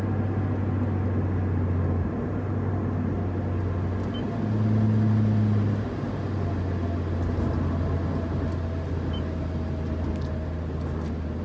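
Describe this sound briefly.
Muffler-deleted Lexus IS250 2.5-litre V6 exhaust droning inside the cabin while driving.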